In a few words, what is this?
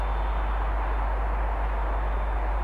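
background noise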